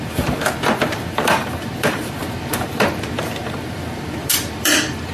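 A screwdriver backing out the small screw that holds the maintenance box in the plastic housing of an Epson EcoTank ET-2800 printer: light clicks about every half second, then two sharper clicks near the end.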